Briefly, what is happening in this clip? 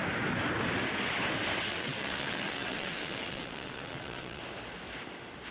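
A loaded plastic sled dragged across the ice, a steady scraping hiss that slowly fades as it moves away, with wind on the microphone.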